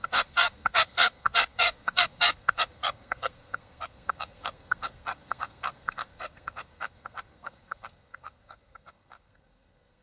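Red-legged partridge calling: a rapid run of short, repeated calls, about three or four a second. They are loudest at first, then grow fainter and further apart, and die out about nine and a half seconds in.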